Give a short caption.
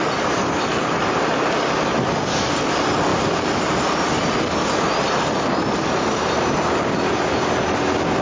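A heavy vehicle running steadily, with a steady rush of noise and a faint engine hum.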